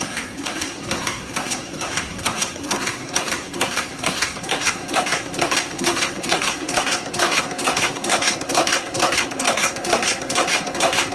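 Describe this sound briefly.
Screw thread rolling machine running, rolling drywall screw blanks.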